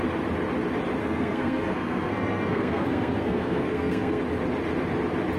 Soundscapes > Urban
Train On Board
Inside of a moving train (Hungary)